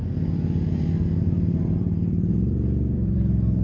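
Side-by-side UTV engine running steadily and loud while the machine works through a deep mud pit, with a slight change in pitch about two and a half seconds in.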